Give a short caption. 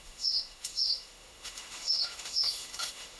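A small bird chirping over and over, short high chirps mostly in pairs.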